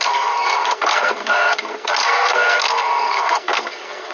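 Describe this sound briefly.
Printer running a maintenance cycle: its motors whir and click in runs that stop and start.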